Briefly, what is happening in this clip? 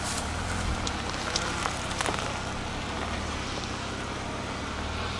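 Ford Ranger Raptor engine running at low revs as the pickup creeps down a rocky, rutted trail, with scattered clicks and knocks of stones under the tyres.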